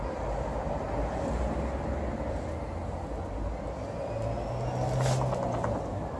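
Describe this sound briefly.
Steady low rumble of vehicle traffic.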